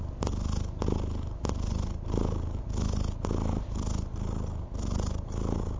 Sound effects > Animals
Pearl Purring
Subject : Pearl the cat, middle aged and a slightly chonky. Date YMD : 2025 November 21 Location : Albi 81000 Tarn Occitanie France. Hardware : Dji Mic 3 as mic and recorder. Weather : Processing : Trimmed and normalised in Audacity.
animal, cat, dji, feline, female, indoor, mic-3, mic3, middle-aged, pet, puring, purr, purring